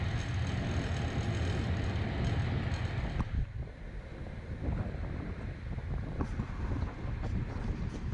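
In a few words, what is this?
wind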